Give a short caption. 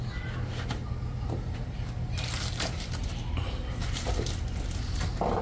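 Plastic bag of baby carrots crinkling as carrots are pulled out by hand and dropped into a metal roasting pan, with a few short knocks as they land.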